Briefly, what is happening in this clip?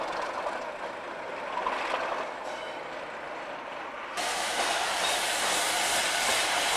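A Class 37 diesel locomotive running quietly.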